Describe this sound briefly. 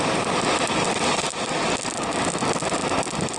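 Air blown through a metal blow tube onto smouldering overnight campfire coals to rekindle them: a steady rush of air with crackling and popping from the embers.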